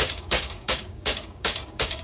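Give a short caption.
A takedown pin being worked out of the front end of a 3D-printed foam-dart blaster.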